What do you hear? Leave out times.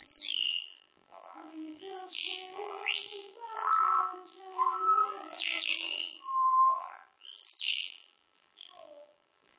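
Caged pet birds chattering: loud whistles, sweeping rising and falling whistled calls and squawks, in short bursts with gaps between them.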